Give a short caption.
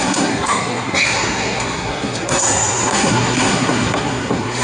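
A badminton rally: sharp cracks of rackets striking the shuttlecock and sneakers squeaking on the court floor.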